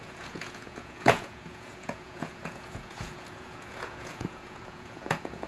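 Plastic packaging being handled: scattered small clicks and crinkles, with one sharp click about a second in and a busier run of them near the end. A faint steady hum sits underneath.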